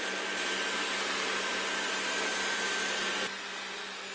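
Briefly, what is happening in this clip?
Robot vacuum cleaner running: the steady whir of its suction fan and brushes with a faint whine.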